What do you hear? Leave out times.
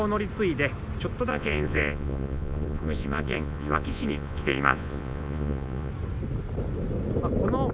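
Mostly a man's speech, over a steady low outdoor rumble of traffic and wind.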